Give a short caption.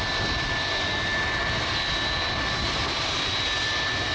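Boeing 757 turbofan engines running steadily: a continuous jet rush with a high whine held at a fixed pitch.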